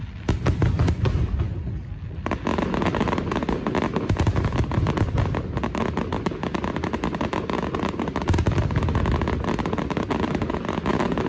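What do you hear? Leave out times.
Aerial fireworks display: a dense, continuous barrage of sharp pops and crackles from bursting shells.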